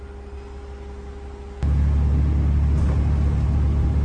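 The KiHa 47 railcar's diesel engine idles with a low hum, then about two seconds in there is a click and the engine suddenly opens up to a loud, steady low drone as the railcar pulls out of the station.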